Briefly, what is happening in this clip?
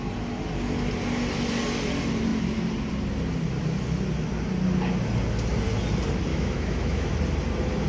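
Pickup truck's engine running.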